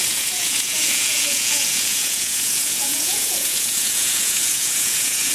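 Pork pieces sizzling steadily in a hot frying pan, lemon juice just dripped in and steaming.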